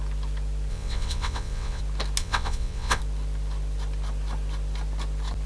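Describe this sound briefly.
Scattered light clicks and taps of small screws and tools on the plastic case of a cassette Walkman being put back together.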